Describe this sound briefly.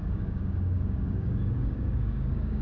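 2000 Ford F350's 7.3L turbo diesel droning steadily at highway speed, with tyre and wind noise, heard inside the cab.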